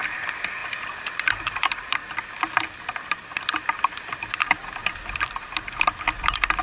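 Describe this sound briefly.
Rain pelting a vehicle's windshield and body from inside the cab: a steady patter of sharp, irregular ticks of drops striking the glass and metal.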